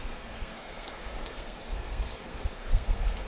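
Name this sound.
computer mouse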